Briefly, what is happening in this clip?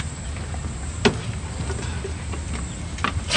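Three sharp knocks and clicks as raw pig legs are handled and stuffed in a metal tray.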